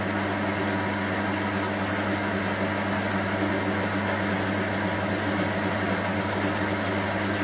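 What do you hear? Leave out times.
Small metal-turning lathe running steadily at about 450 RPM, its motor and gearing giving a steady hum with several steady tones. A high-speed steel tool takes a light, fine-feed cut on an aluminium die-grinder nose held in the three-jaw chuck.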